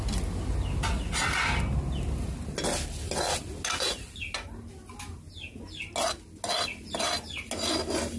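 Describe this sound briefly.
Steel ladle stirring and scraping in a metal wok, a run of irregular scrapes and clinks of metal on metal.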